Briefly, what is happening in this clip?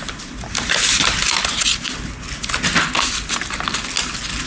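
Origami paper rustling and crinkling in a pair of hands as it is folded and creased, in scattered small crackles and clicks.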